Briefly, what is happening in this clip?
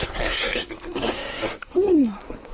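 Close-up eating sounds of a person biting, tearing and chewing braised beef knuckle (cow's kneecap meat and gristle), a dense, irregular run of sharp little clicks and wet mouth sounds.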